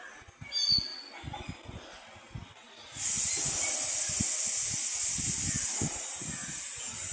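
Wind buffeting the microphone in uneven gusts, with a short bird chirp about a second in. About three seconds in, a loud steady high-pitched hiss starts suddenly, lasts about three seconds, then eases.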